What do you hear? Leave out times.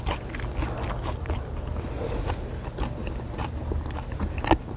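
Close-up eating sounds of grilled pork belly and minari: chewing and crunchy bites, with many irregular sharp clicks, over a steady low hum.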